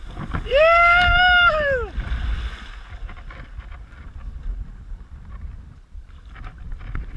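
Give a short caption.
Kayak paddle strokes splashing and dripping in a shallow river, with paddle knocks against the boat and running water.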